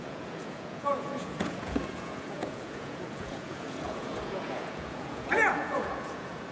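Indoor arena crowd hubbub with brief shouts about a second in and a louder shout about five seconds in, and a few faint knocks.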